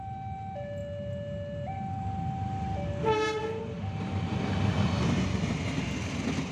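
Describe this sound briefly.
Level-crossing warning alarm repeating a two-tone high-low chime.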